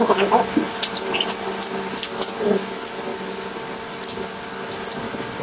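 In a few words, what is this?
shrimp shell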